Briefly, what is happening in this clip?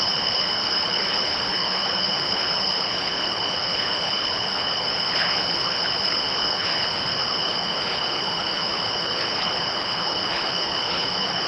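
Late-summer insect chorus.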